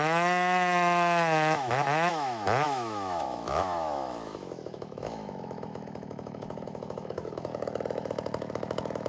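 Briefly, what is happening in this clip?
Chainsaw bucking small logs: the engine is throttled up into a cut and eases off again, over and over in quick succession.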